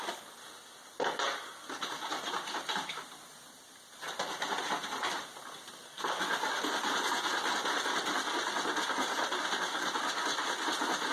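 Hot water and honey sloshing inside a capped plastic honey bottle being shaken to dissolve the honey, in spells with short pauses and a longer steady spell through the second half. Two sharp clicks about a second in.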